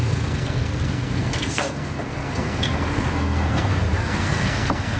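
A motor vehicle's engine running close by with a steady low rumble, amid street traffic noise, with a brief sharp knock about two seconds in.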